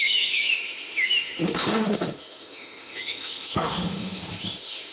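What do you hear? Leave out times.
Small birds chirping and twittering throughout, with scattered light scrapes and a few sharp taps from hands working a miniature diorama: a tiny trowel scraping sand, and a small clay base being set down.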